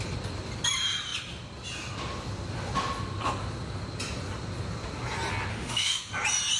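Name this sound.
piglet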